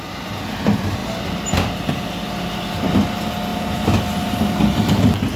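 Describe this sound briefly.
Mercedes-Benz Econic refuse lorry with a Terberg Olympus body running at a steady idle, with repeated knocks and clatter of plastic wheelie bins being handled at its rear bin lift.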